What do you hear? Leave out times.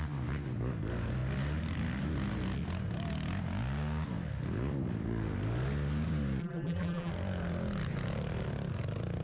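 Racing ATV engines revving hard and running under load as quads climb a steep dirt hill, the pitch rising and falling again and again as the riders work the throttle.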